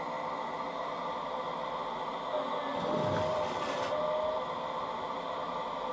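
Radio-controlled Volvo excavator's hydraulics and motors whining steadily as the boom and bucket work. About three seconds in, a lower tone slides down in pitch under a brief hiss as the bucket digs down into the soil.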